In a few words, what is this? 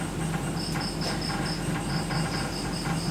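cricket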